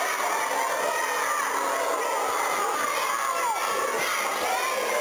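A crowd of schoolchildren shouting and cheering together, a steady, loud din of many overlapping voices.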